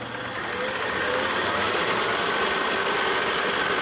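Steady low hum with hiss, fading in over about the first second and then holding level.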